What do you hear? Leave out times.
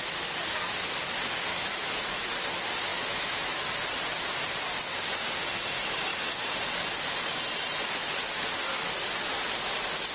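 Heavy rain pouring steadily on trees and foliage, a dense, even hiss.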